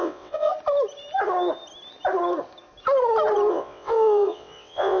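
Lion hounds baying at a mountain lion: a run of about seven loud, drawn-out barks, roughly one a second, each falling in pitch.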